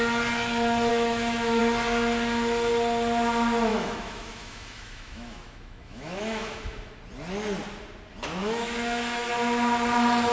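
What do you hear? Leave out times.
Geared Speed 400 electric motor of a radio-controlled hovercraft, whining as it spins the propeller. The throttle is opened and closed in repeated spurts, the pitch rising at each start and sliding down as it lets off.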